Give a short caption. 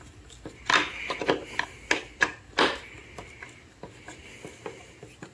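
A T30 Torx screwdriver turning the mounting screw of a motorcycle windshield to loosen it: scattered light clicks and ticks of the bit working in the screw head.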